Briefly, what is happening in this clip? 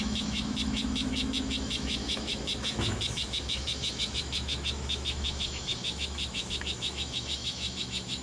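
Strawberry poison dart frog (Oophaga pumilio) calling.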